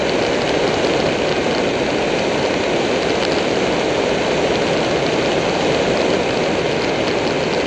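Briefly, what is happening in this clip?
Buell 1125R V-twin sport bike cruising at a steady speed: a constant rush of wind and road noise with the engine running underneath, unchanging throughout.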